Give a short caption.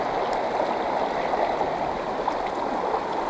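River water rushing steadily over a shallow, rocky riffle, an even flowing hiss.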